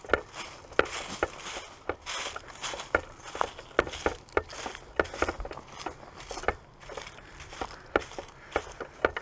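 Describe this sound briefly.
Footsteps through dry underbrush: dead leaves and twigs crackling and snapping underfoot, many irregular crackles without a break.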